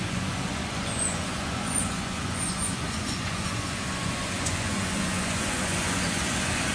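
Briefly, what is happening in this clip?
Motor vehicle engine running steadily with a low hum, amid road traffic noise.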